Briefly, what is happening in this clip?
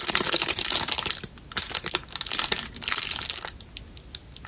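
Clear plastic wrapper of a snack cake crinkling softly as it is handled, in irregular bursts with short pauses between them.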